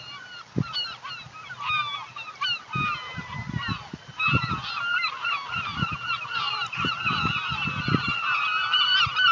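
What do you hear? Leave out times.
A large flock of birds calling overhead: a dense, continuous chatter of many short overlapping calls. Irregular low thumps on the microphone come and go through it.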